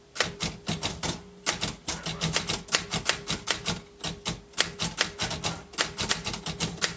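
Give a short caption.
Royal manual desktop typewriter being typed on: fast runs of sharp key strikes broken by a few short pauses.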